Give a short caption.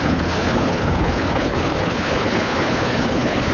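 London double-decker diesel buses in street traffic: one bus engine runs with a steady drone.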